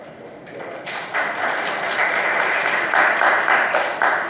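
Audience applauding. The applause builds about a second in, with single sharp claps standing out in the second half.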